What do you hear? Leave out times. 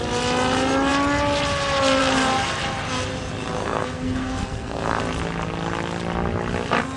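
HD-750 electric RC helicopter, on a 12-cell LiPo pack, flying 3D aerobatics.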